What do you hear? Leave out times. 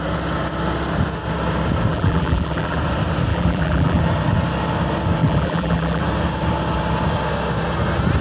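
Massey Ferguson tractor's diesel engine running steadily under load while it pulls a disc harrow through dry soil.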